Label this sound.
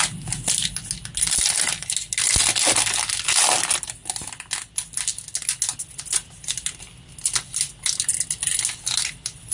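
card pack wrapper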